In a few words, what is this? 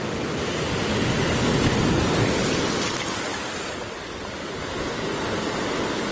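sea waves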